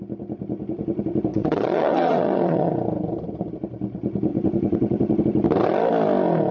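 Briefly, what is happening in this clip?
Kawasaki Versys 650's 649 cc parallel-twin engine idling and being blipped. First it runs through the stock silencer with four rev blips.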